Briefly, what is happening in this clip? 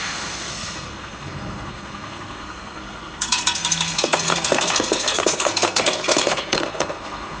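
Automatic de-godet machine running with a steady mechanical hum.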